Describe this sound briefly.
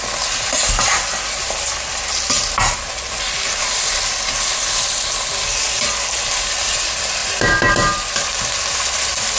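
Onions, tomatoes and spices sizzling in a hot coated pot while a wooden spatula stirs them.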